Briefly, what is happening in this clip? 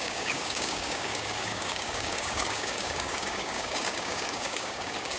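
Steady splashing of pond water churned by a dense crowd of koi thrashing at the surface, with small splashes scattered through it.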